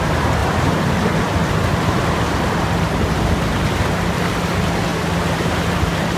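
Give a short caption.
Flash-flood torrent of muddy water and debris rushing down a concrete drainage channel: a steady rushing noise, mixed with cars passing on the road alongside.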